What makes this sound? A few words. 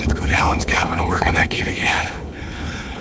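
voice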